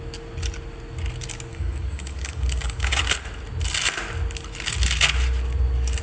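Kitchen knife cutting through a head of cabbage on a plastic cutting board, with crisp crunches at the cuts, the loudest a little past the middle and near the end, over a low rumble.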